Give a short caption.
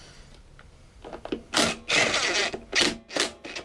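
Cordless power driver with a socket extension running down the carburettor mounting bolts on a lawnmower engine, closing a gap so the carburettor seals.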